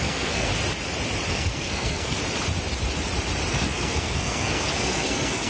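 Rough sea surf washing in, a steady rushing noise, with wind buffeting the microphone.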